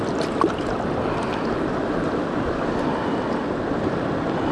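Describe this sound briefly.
Mountain stream water rushing steadily.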